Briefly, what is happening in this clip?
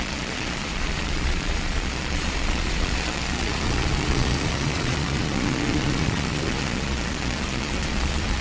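Steady rain falling on a wet concrete driveway and garden foliage, an even hiss of drops and splashes.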